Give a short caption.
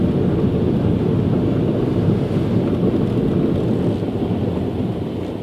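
A car driving slowly through floodwater running across the road, heard from inside the cabin.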